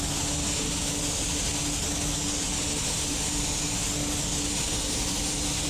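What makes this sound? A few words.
spray gun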